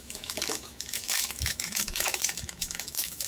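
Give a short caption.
Foil wrapper of a Pokémon Celebrations booster pack crinkling and being torn open by hand.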